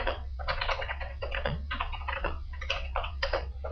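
Typing on a computer keyboard: a fast, uneven run of key clicks, over a steady low hum.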